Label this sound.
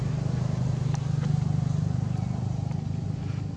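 engine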